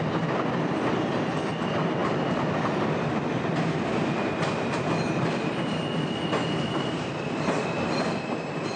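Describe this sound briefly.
R160 subway train running through an elevated station.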